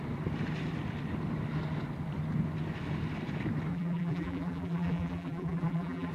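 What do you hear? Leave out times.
Wind on the microphone over choppy open water, with waves lapping and splashing now and then. A steady low hum runs underneath.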